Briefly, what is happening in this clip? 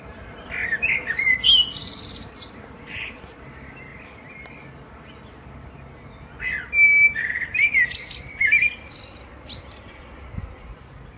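A songbird singing in the pre-dawn dark.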